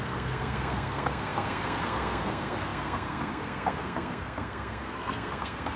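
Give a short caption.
Road traffic: cars driving past one after another, the noise swelling and fading with each.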